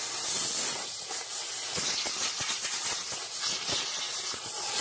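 Compressed-air blow gun blowing a steady, loud hiss of air to clean dust and gunk out of a chainsaw with its bar removed.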